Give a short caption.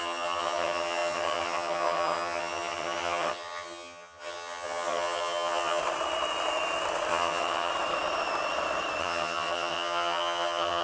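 Craftsman 20V cordless pruning chainsaw's brushed electric motor running under load, its 6-inch bar and chain cutting a 4-inch limb at the saw's maximum capacity.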